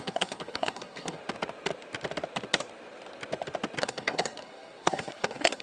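Fast typing on a laptop keyboard: rapid, irregular key clicks in runs, with a couple of brief pauses.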